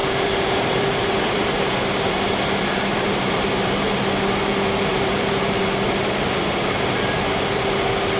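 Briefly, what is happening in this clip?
A Freedom Machine Tool Patriot 5x9 CNC router running, its spindle cutting a sheet panel: a steady whine over a rush of air.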